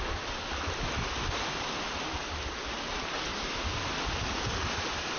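Black Sea surf washing steadily onto a pebble beach.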